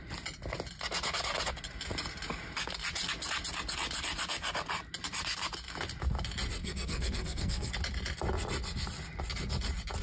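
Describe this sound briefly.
Nail file rasped quickly back and forth along the folded edges of paper, roughing and fraying them to age the sheet.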